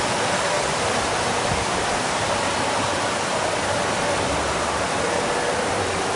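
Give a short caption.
Steady rushing of running water, an even noise that holds level throughout.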